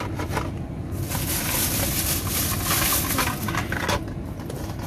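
Thin plastic shopping bag crinkling and rustling as a hand rummages through it for a blister-packed toy car, with one sharp click about four seconds in.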